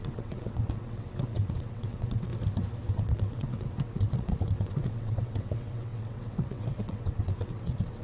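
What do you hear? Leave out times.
Typing on a computer keyboard: a continuous, irregular run of faint key clicks.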